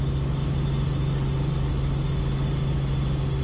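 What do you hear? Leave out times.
Helicopter in flight.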